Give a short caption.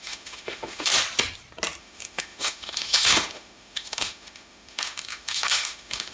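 SanDisk SD memory card packaging being torn open by hand.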